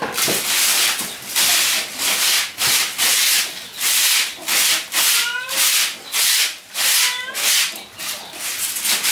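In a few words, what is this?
rubbing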